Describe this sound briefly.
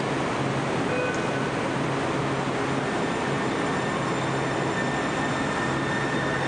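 Kinkisharyo-built Sound Transit Link light-rail train pulling out of an underground station, with a steady rumble of the train running.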